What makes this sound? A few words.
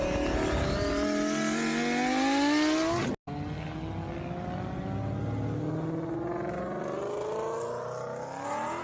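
motor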